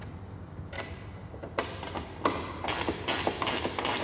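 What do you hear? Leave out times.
Hand ratchet wrench clicking in quick runs, with short pauses between, as the bolts of a rear wing's mounting bracket are turned.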